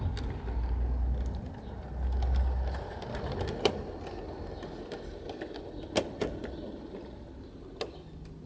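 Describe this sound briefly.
A pair of Accucraft County Donegal garden-scale railcars running on 45 mm track: a steady electric motor hum with wheel rumble and scattered clicks from the rails, growing louder as they come close.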